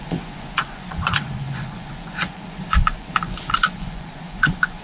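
Scattered light clicks and taps of a metal paddle shifter extension being fitted against a steering-wheel paddle shifter, with two sharper clicks near the middle.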